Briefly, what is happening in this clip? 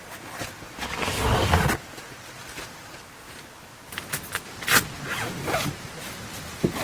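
A zipper pulled in several quick strokes.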